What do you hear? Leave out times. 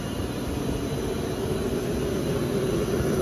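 Steady whir and hum of a running PE pipe extrusion line: the pumps and motors of its vacuum sizing and cooling tanks.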